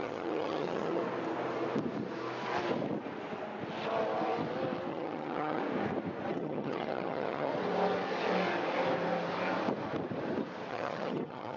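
Engines running in the distance, a dense steady drone whose pitch drifts slowly up and down.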